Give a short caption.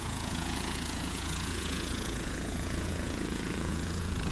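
Bell 407 helicopter lifting off and departing.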